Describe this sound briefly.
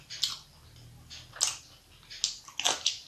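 Close-miked chewing of a person eating rice by hand.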